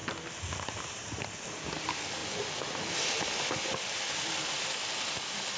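Beyond Beef plant-based ground meat sizzling as it goes into hot olive oil with onion and tomato in a skillet, with a crackle here and there. The sizzle swells into a loud hiss about three seconds in.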